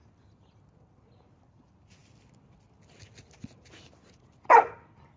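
A dog barks once, short and loud, about four seconds in, after a couple of seconds of faint scratchy rustling.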